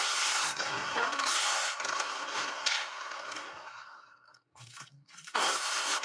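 A steady, harsh, hissing noise from metalwork on a steel grill. It fades out about four seconds in and starts again sharply about a second later.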